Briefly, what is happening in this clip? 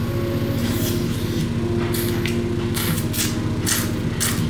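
Facial treatment machine running with a steady hum.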